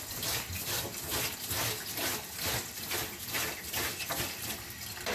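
Burdock root being scrubbed clean by hand at a kitchen sink: rhythmic rasping strokes, about three a second.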